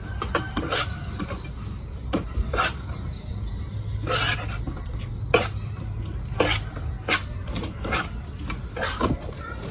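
Metal spoon stirring skinned frogs through thick flour batter in a stainless steel bowl: irregular clinks and wet scrapes against the bowl, about a dozen in all.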